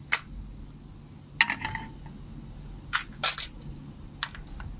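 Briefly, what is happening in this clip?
Scattered light clicks and knocks of kitchen utensils and dishes being handled, over a low steady hum.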